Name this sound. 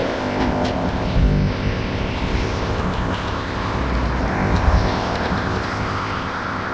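wind noise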